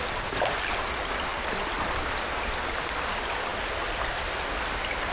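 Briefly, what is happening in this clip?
Steady rush of a small creek mixed with falling rain, with a few faint ticks of drops here and there.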